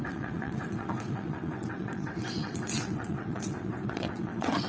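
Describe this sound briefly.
A steady, evenly pulsing background rumble.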